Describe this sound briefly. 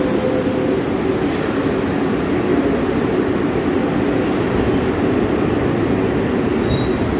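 R62A subway train on the 1 line pulling out of the station.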